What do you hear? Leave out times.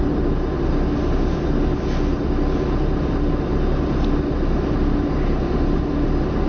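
MAN 12.240 single-deck bus with ZF automatic gearbox, heard from inside the rear of the passenger saloon while driving.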